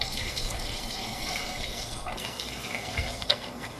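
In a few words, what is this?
faucet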